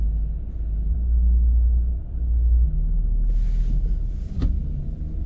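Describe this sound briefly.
Low rumble of a car idling while stopped at a red light, heard from inside the cabin.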